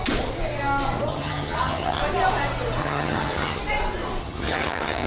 新竹市公有竹蓮零售市場, Hsinchu City - Walking in the market inside
Walking in the market inside